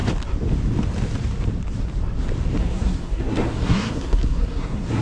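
Wind buffeting an action camera's microphone while snowboarding downhill through powder, with the hiss of the board sliding through the snow, which swells briefly a little after halfway.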